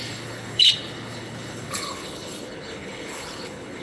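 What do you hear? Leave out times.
Caged budgerigars chirping.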